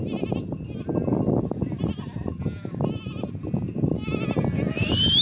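Herd of goats bleating as it moves across pasture, short wavering high bleats every second or two, with wind buffeting the microphone. A loud rising whistle near the end.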